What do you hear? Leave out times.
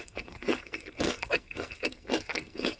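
Close-miked mouth sounds of a person chewing food, a dense run of wet clicks and crunches.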